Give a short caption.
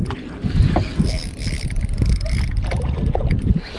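Water lapping against a small boat's hull, with wind buffeting the microphone in uneven gusts.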